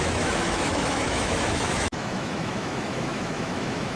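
Fast-flowing muddy floodwater rushing in a steady, dense hiss, from two phone recordings. About one and a half seconds in there is an abrupt cut to a second, slightly quieter stretch of the same rushing.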